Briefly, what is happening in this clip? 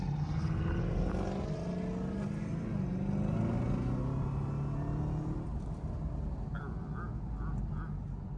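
Chevrolet Camaro ZL1's supercharged V8, heard from inside the cabin, accelerating through the gears.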